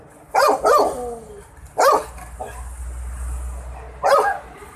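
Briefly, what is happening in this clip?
A dog barking repeatedly: about nine short barks at uneven gaps, several of them in quick pairs.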